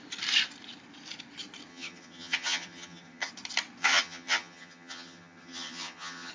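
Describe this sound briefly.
Stiff paper and card parts handled and fitted together by hand, with irregular rustling, scraping and sharp clicks as the pieces slide and press into place. A faint steady low hum runs underneath.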